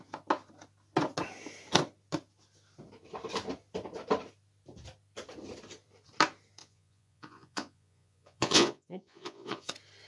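Plastic bottom cover of a multicooker being twisted loose and lifted off its housing: irregular plastic clicks, knocks and short scrapes, with hands rubbing on the plastic.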